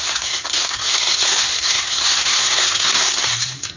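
Small plastic bags of diamond-painting rhinestone drills crinkling and rustling as they are handled and sorted, in uneven bursts.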